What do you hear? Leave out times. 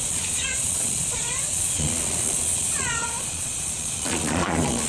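Bengal cat giving several short, curving chirp-like meows.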